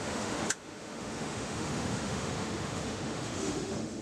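Sea surf washing on a rocky shore: a steady rushing hiss, with a single sharp click less than a second in.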